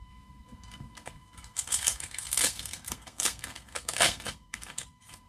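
Foil trading-card booster pack being crinkled and torn open, with cards handled: a run of sharp crackles and clicks, loudest about one and a half to two and a half seconds in and again around three and a half seconds in.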